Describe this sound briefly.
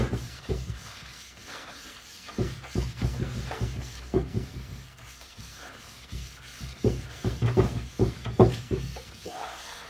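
A hand-held pad rubbed briskly over a waxed pine tabletop, buffing the wax.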